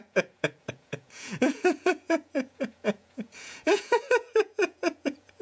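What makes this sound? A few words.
laughter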